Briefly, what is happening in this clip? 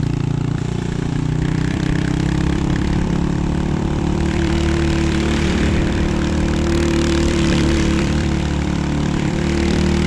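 Motorcycle engine running under way.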